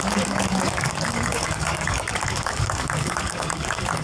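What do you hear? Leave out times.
Light, scattered hand-clapping from a small outdoor audience, many quick claps with faint voices underneath.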